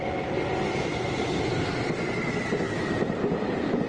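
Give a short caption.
JR Freight container train behind an EF210 electric locomotive passing over a level crossing at speed, a long, evenly repeating clickety-clack of the wagons' wheels over the rails.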